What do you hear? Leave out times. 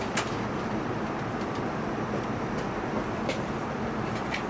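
Steady cabin noise inside an Airbus A350-900 airliner, an even rushing drone of air and engines, with scattered light clicks throughout.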